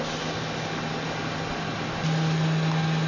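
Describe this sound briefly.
Cooling fans of cheap eBay H11 LED low-beam headlight bulbs humming steadily; the fans are starting to wear out.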